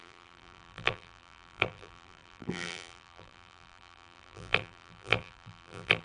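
Kitchen utensils knocking against dishes: several sharp knocks and clicks spaced irregularly, with a brief scraping rustle about two and a half seconds in.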